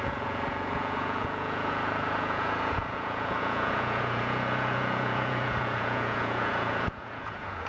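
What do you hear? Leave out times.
Four-wheeler (ATV) engine running under way, its steady drone shifting in pitch as the throttle changes.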